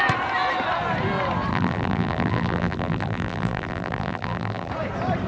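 Distant shouts and calls from football players and onlookers around the pitch, clearest in the first second or so, over a steady low rumble.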